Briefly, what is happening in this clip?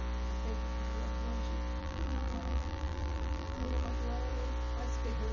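Steady electrical mains hum and buzz running through the recording, with faint, indistinct wavering sounds underneath.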